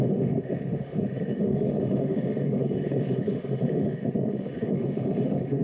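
Dirt bike engine running steadily, a rough, muffled motor sound that comes in suddenly and then holds its level.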